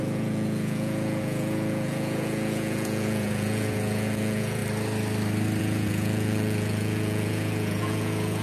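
Walk-behind gasoline lawn mower engine running at a steady pitch while mowing grass.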